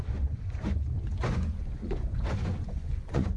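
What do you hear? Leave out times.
Wind rumbling loudly on the microphone aboard an Optimist sailing dinghy under way, with many short slaps of water against the hull.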